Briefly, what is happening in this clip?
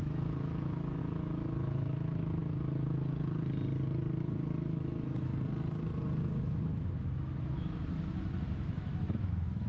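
Motor scooter traffic passing on a busy street: a steady mix of small engines running and tyre noise.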